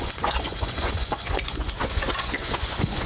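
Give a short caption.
Pork butt sizzling and crackling on a hot grill plate, with the crunch of kitchen scissors snipping through the grilled meat.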